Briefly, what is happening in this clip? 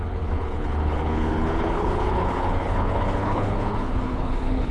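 Motorcycle engine running under way, its pitch climbing repeatedly as it accelerates and dropping back between, over a heavy low rumble of wind on the microphone.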